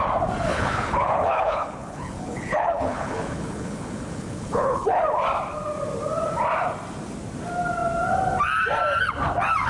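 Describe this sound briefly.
Chimpanzees calling and shrieking almost without pause, several voices overlapping.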